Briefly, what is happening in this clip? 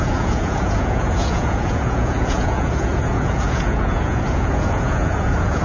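A steady low rumble of outdoor noise, with a few faint squelches as feet in wet socks step through soft mud.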